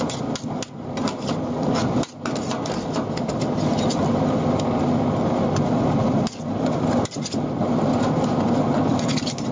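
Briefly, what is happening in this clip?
Two metal spatulas chopping and scraping a tomato and cream mixture on a steel cold plate: a fast, continuous run of metallic taps and scrapes over a steady background hum.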